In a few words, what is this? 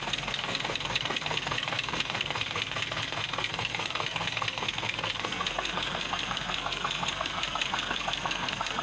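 folding machine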